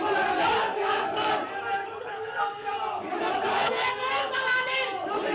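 A crowd of men shouting over one another in a heated argument.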